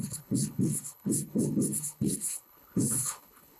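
Pen writing a word on an interactive whiteboard: a series of about a dozen short, faint strokes of the pen tip on the board's surface, with a longer stroke near the end as the word is underlined.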